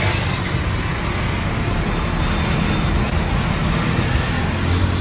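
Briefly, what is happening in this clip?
Steady roadside traffic noise, a low rumble of passing vehicles.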